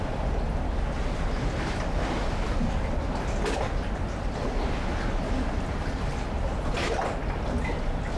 Klaipėda, Lithuania, on a pier's stones
5 May 2016